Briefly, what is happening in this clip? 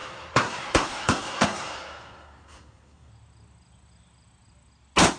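Gunshots.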